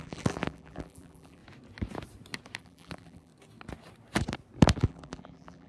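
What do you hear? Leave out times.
Wall light switches being clicked in an irregular series of sharp clicks and knocks, mixed with the handling bumps of the phone.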